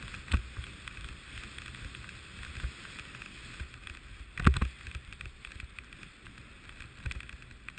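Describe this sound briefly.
Snowboard sliding over snow, a steady hiss heard close on a board-rider's camera, broken by a few sharp knocks.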